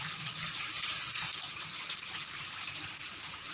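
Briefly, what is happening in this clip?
Kitchen tap running steadily into a stainless-steel sink, splashing over bunches of water spinach as hands rinse the stems.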